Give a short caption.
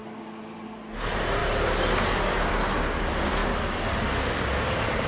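A steady hum.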